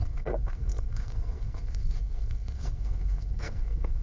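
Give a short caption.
Close-miked chewing and biting of macaroni and cheese and a biscuit, with many small wet mouth clicks, over a steady low rumble.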